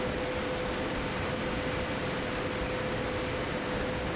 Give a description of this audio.
sound of the water mill below the cathedral, nowadays used as a small generator, (Sony PCM D50, DPA4060)